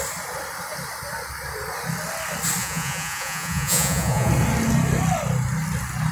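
Diesel engine of a UD Quester heavy tractor unit working under load as it pulls a crane on a lowboy trailer, its low rumble growing louder about halfway through, with a few short hisses of air.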